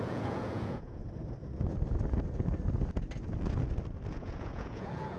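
Roller coaster ride heard from the back row of the Zadra RMC hybrid coaster's train: wind buffeting the microphone over a dense low rumble of the train on its steel track, with scattered rattles and clicks. It begins about half a second in, where the sound changes abruptly from open-air sound beside the ride.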